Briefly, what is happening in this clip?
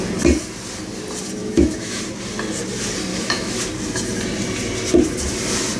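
Wooden rolling pin rolling out stiff noodle dough on a floured countertop.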